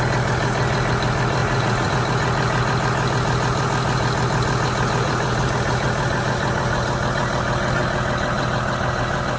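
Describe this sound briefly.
Tracked snow groomer's diesel engine running steadily while it powers a front-mounted roller winder reeling in safety netting.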